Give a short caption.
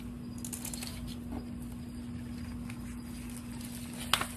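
A quiet, steady low hum with a few faint clicks and knocks.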